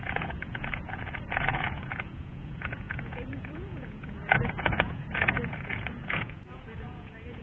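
Voices talking quietly, with the crinkle of a plastic instant-coffee sachet as coffee is shaken out of it into a ceramic mug. The crackles come in short clusters, the loudest about four and a half seconds in.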